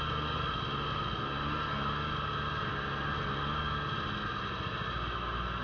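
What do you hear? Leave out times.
Snowmobile engine running at a steady trail speed.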